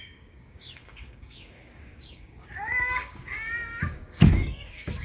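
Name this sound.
bird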